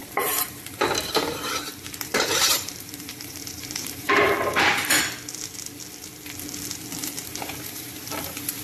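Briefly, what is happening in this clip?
Diced red onion scraped off a wooden cutting board into a hot pan of rice, dried fruit and nuts frying in oil.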